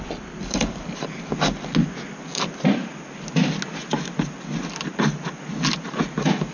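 Plastic trim removal tool working along the edge of a car's plastic interior trim panel: a string of irregular clicks and scrapes of plastic on plastic, the sharpest about two seconds in.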